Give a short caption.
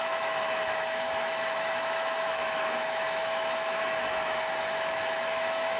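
Vax SpotWash carpet cleaner running steadily: its motor holds one constant whine over a rushing suction hiss as the hand tool on its hose is worked over a stair carpet, lifting out the cleaning solution and dirt.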